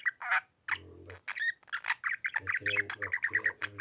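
Male budgerigar chattering in quick, high-pitched warbling bursts, the running chatter of a talking budgie. Underneath, briefly about a second in and again through the second half, there is a low sound in short repeated pulses.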